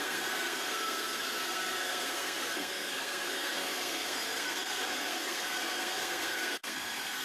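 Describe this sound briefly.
Roomba robot vacuum running: a steady whir of its suction motor and brushes with a steady high whine on top.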